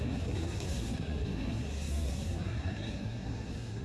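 Hankyu 1000 series electric train running into the station and slowing for its stop: a steady low rumble of wheels on rail, with several steady high tones above it, easing slightly in level.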